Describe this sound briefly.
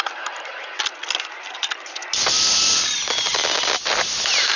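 Angle grinder with a thin cut-off disc cutting a steel tube clamped in a vise, a steady hissing screech. It cuts in spells.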